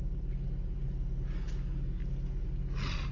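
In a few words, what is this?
car engine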